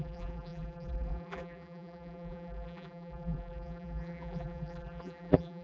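Outdoor wildlife ambience: a steady run of short, high rising chirps about three a second, over faint low rumbles, with a sharp click about five seconds in and a weaker one about a second in.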